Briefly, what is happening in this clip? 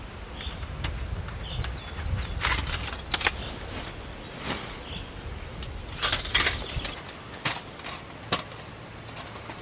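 Dry leaves rustling and gear being handled, in scattered sharp crackles and clicks, with songbirds chirping and trilling in the background.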